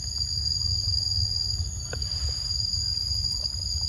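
Steady high-pitched buzzing of an insect chorus, several unbroken tones held at once, over a low rumble, with a faint click about two seconds in.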